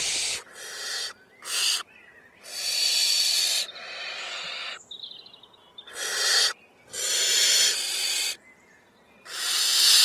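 Barn owl chicks in the nest giving harsh hissing begging calls, about seven of them, each half a second to a second and a half long, with short silent gaps between.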